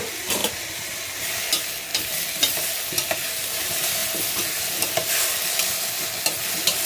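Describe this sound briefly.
A spoon stirring chunks of potato, onion and tomato paste in a pressure-cooker pot, with scattered scrapes and knocks against the pot. Under them runs a faint steady sizzle of the vegetables frying in the oil left from browning the chicken.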